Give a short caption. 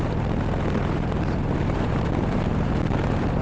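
Harley-Davidson Road Glide Ultra's V-twin engine running steadily at cruising speed, with wind and road noise, heard from the rider's position.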